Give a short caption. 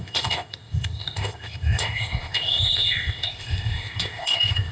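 Spoons and fingers clinking and tapping on ceramic bowls and plates during a meal, a string of small sharp clicks.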